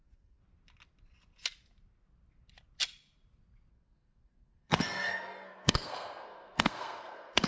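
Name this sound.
pistol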